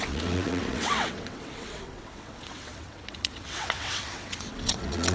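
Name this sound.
car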